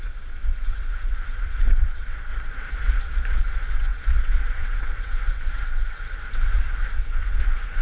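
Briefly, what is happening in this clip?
Wind buffeting a helmet-mounted camera's microphone during a fast mountain bike descent on a muddy trail, a heavy gusting rumble with the hiss of tyres and bike rattle underneath.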